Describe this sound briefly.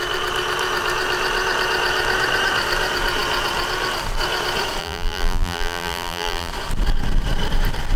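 Radio-controlled rock crawler's electric drivetrain, a sensored brushless motor and its gears, whining steadily as the truck crawls over wet rock and mud.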